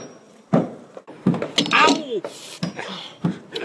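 Hammer blows on wooden boardwalk timber: a few sharp knocks, the loudest just under a second in, with a person's voice in between.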